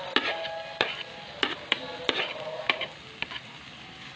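A kitchen knife scraping and tapping chopped onion off a cutting board into a wok: about seven sharp knife clicks over the first three seconds or so, over a low sizzle of oil frying garlic and red bell pepper.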